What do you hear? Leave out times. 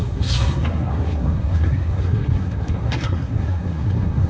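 Old-town street ambience dominated by a steady low rumble.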